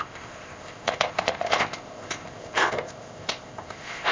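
Irregular sharp clicks and knocks of hands handling a delivered package and its contents, in short clusters with gaps between.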